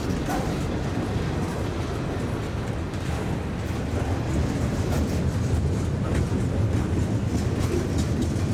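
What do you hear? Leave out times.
Freight train's boxcars and gondolas rolling past close by: a steady rumble of steel wheels on rail, with scattered clicks and clatter.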